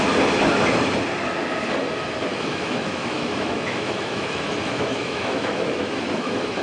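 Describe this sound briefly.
Long freight train of covered hopper wagons rolling past, with a steady rumble and clatter of steel wheels on the rails.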